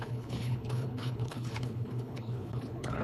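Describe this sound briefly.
Sheets of paper rustling and crackling as they are handled.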